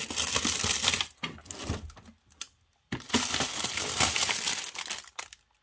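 Plastic food packaging crinkling and rustling as frozen packets are handled and shifted in a freezer drawer, in two stretches with a short pause around the middle.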